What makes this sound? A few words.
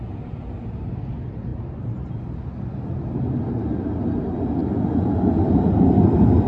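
tram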